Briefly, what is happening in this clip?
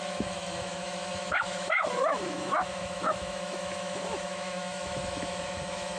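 Hovering camera drone's propellers humming steadily close by.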